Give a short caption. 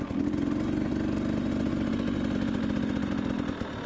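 Dirt bike engine heard from on board while riding, the revs rising and falling again and again with the throttle.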